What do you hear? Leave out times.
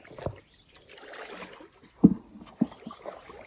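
Water sloshing and splashing in a wide gold pan as a miner swirls and shakes it in shallow muddy water to wash off sediment.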